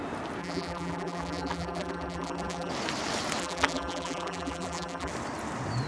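Outdoor park ambience: a steady hiss of wind and leaves with short bird chirps every second or so. A hiss swells briefly in the middle, and a low engine-like drone comes in near the end.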